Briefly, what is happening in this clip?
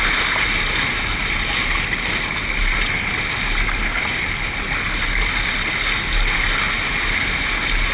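River whitewater rushing and splashing around a whitewater kayak and its paddle blades as it runs a rapid: a steady wash of water noise.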